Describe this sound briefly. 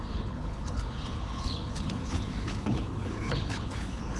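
Outdoor ambience of small birds chirping now and then over a low steady background hum.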